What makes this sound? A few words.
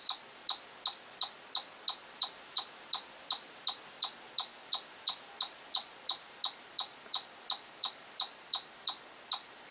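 chipmunk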